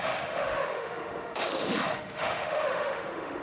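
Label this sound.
rifle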